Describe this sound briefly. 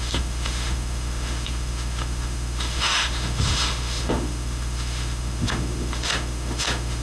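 Paper banknotes rustling and crinkling as a folded stack of fourteen dollar bills is handled and slid into a leather money clip wallet.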